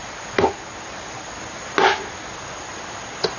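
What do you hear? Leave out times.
Machete chopping into green bamboo poles.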